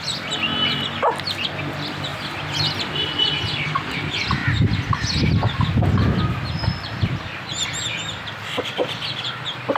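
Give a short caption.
Aseel chicks peeping continuously in short high chirps, with hens clucking low among them as they feed.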